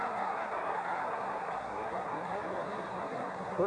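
Football stadium crowd cheering during a running play, a steady wash of crowd noise heard through the TV broadcast audio, easing slightly toward the end.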